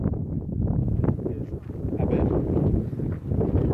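Wind buffeting the phone's microphone: a loud low rumble that rises and falls with the gusts.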